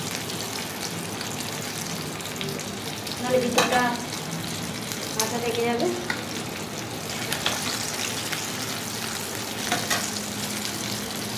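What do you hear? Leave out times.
Flour-coated chicken drumstick shallow-frying in oil in an aluminium kadai on a low flame, sizzling steadily at the half-frying stage.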